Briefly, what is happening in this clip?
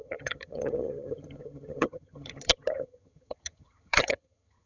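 Sea water sloshing and splashing against an action camera held at the surface and dipped under by a swimmer: a run of sharp slaps of water.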